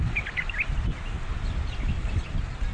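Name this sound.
bird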